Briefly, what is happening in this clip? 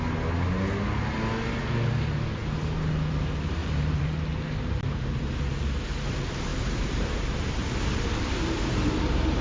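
City street traffic.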